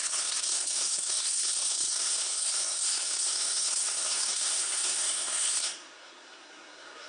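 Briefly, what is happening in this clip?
A few knocks and clatters as a metal clamp is set on a steel welding table over a steady machine hum.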